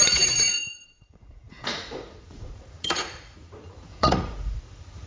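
Metal clanging against metal with a bright ring that fades over about a second. A few lighter metallic clinks and one duller knock follow as metal parts are handled.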